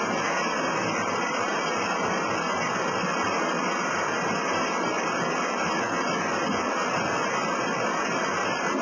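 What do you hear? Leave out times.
Historic belt-driven frame saw and its drive belts running, powered by an old electric motor: a steady, dense mechanical clatter with occasional sharp knocks.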